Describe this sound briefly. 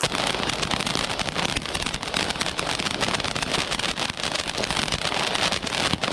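'Corona' box fountain firework sputtering as its fuse catches.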